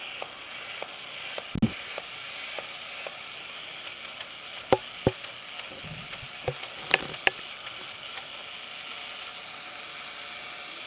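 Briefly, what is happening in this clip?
Battery-powered Charlie Weaver Bartender toy running: a steady whir of its small motor and gears with light ratcheting clicks as it works its arms.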